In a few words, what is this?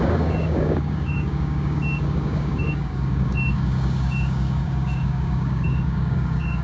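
earthmoving machine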